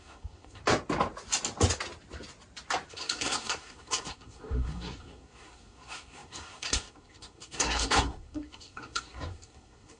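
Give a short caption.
Irregular taps, knocks and scrapes of a puppy's paws and claws on a plastic folding step stool and a wooden box as it steps on and off, with a few sharper knocks.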